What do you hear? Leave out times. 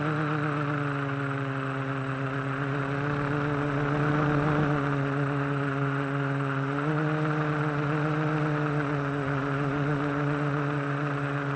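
Quadcopter's electric motors and propellers running in flight, picked up by the onboard camera: a steady hum with a hiss of airflow.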